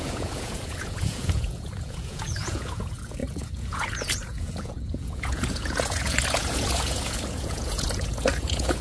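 Shallow water trickling and sloshing, with small splashes and knocks.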